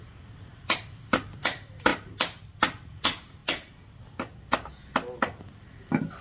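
A farrier's hammer driving shoeing nails through a horseshoe into a horse's hoof: a quick run of sharp metal taps, about eight loud strikes roughly every half second, then several lighter taps and a couple of single knocks near the end.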